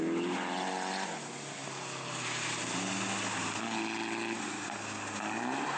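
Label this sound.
car engine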